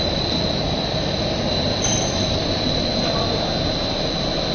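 PVC edge band extrusion line running: a steady machine hum and rush from its motors, rollers and gearboxes, with a constant high-pitched whine on top.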